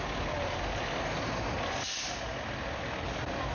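Fire department ladder truck's diesel engine rumbling as it rolls slowly past, with a short, sharp hiss of air brakes about two seconds in.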